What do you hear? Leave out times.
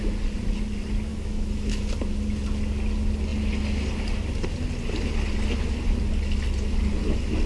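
Steady low drone of a motorboat engine out on the sea.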